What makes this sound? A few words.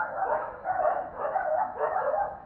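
dog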